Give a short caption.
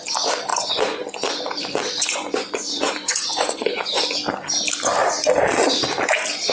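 Close-miked chewing of food, a steady run of wet mouth clicks and smacks.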